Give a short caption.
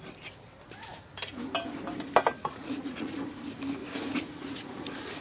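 A cleaver slicing beef kidney on a wooden chopping board, with a few sharp knocks of the blade against the board.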